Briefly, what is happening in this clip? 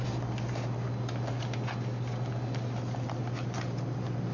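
Sheets of paper being handled and rustled.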